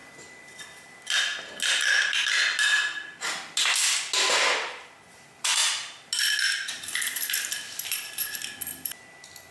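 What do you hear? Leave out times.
Needle-nose pliers knocking, clicking and scraping against a round steel electrical box as a knockout is worked free and a metal cable clamp is fitted and its locknut tightened.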